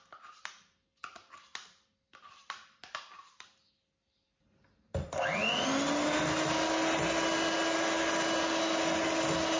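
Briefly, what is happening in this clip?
Electric hand mixer with its beaters whipping cream in a glass bowl.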